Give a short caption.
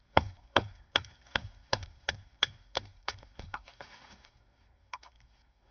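Batoning firewood: a wooden baton striking the spine of a knife driven into a small log, splitting it into kindling.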